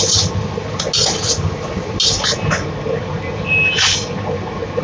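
A metal spoon scraping and knocking against a stainless steel wok while stirring pork in a thick sauce: a handful of sharp scrapes about a second apart, with a brief high squeal just before the last, longest stroke near the end.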